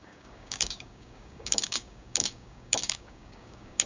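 A group tapping pairs of wooden rhythm sticks together in a steady four-beat pattern with a rest on every second beat: ragged clusters of dry clacks a little over half a second apart, with a silent gap in place of each second beat.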